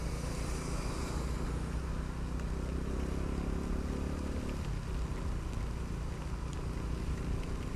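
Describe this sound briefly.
Honda Pop 110i's small single-cylinder engine under way with a passenger aboard, its pitch rising and falling with the throttle and gear changes, over a steady rush of wind and road noise.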